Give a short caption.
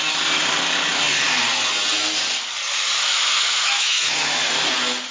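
A few short scraping strokes.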